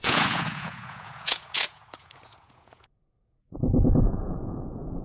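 A single blast from a Remington 870 pump-action shotgun firing a 1-ounce sabot slug, followed by an echo that fades over about a second. About a second after the shot come two sharp clacks as the pump is racked. After a short silence there is a muffled, low rumbling thud.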